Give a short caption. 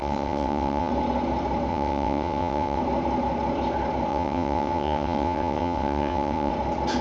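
KiHa 120 diesel railcar's engine heard from inside the car: a steady drone with an even low throb underneath.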